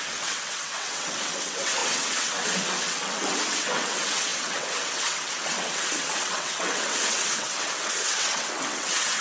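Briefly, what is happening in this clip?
People wading through the shallow water of an underground cave river, a continuous sloshing and splashing of legs moving through the water.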